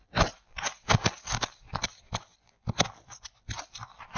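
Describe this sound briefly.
Polystyrene foam crunching and scratching as bamboo sticks and cotton are poked and scraped in a hole in the foam block. It comes in quick, irregular strokes with a few short pauses.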